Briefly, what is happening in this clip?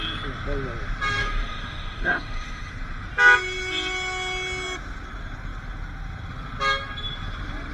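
Vehicle horns in slow, congested traffic.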